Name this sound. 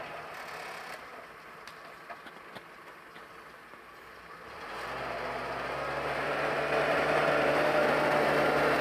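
car engine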